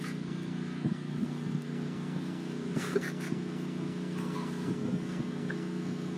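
A steady motor hum, engine-like, with a few soft knocks and rustles over it.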